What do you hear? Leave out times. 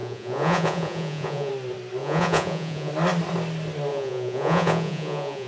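Hyundai i20's straight-pipe exhaust as the parked car is revved repeatedly.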